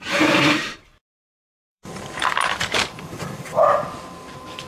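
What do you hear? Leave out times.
Plastic cover of an Anycubic resin 3D printer being handled and lifted.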